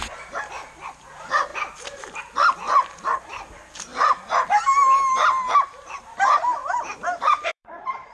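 Several dogs in kennel pens barking and yipping over one another, with one drawn-out, steady cry about four and a half seconds in.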